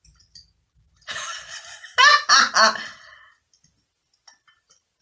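A woman laughing: a breathy lead-in, then three short, loud bursts of laughter about two seconds in.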